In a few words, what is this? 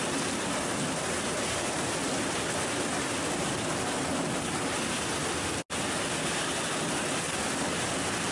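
rain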